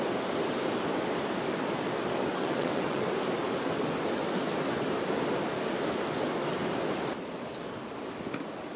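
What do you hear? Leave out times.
Fast-flowing river water rushing steadily over a riffle.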